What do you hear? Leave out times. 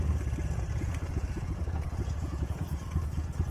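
Dirt bike engine on a rocky trail.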